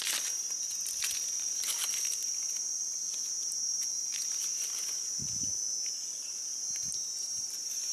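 Steady high-pitched insect chirring from the forest, with scattered light rustles and clicks of hands and a knife working in dry leaves and stony soil as a wild mushroom is picked and trimmed. A few soft low thumps come in the second half.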